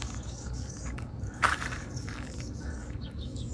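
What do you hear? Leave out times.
Small birds chirping faintly, short high calls repeating throughout over a low steady background rumble.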